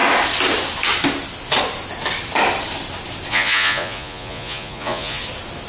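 Cardboard packaging being handled: a jump starter's white box and cardboard insert rubbed, slid and set down, giving about ten irregular scrapes and light knocks.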